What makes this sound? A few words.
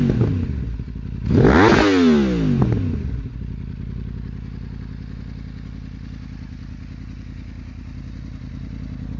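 motorcycle engine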